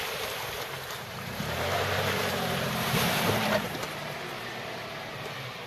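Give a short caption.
Jeep Liberty Renegade engine running under load while it drives through a deep muddy water hole, its tyres churning and splashing through the water.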